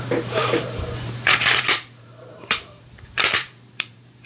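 Glock 17 Gen 5 pistol's action being worked by hand: the slide racked and the trigger dry-fired, giving a series of sharp metallic clicks and clacks, about five in all, after a moment of soft handling noise.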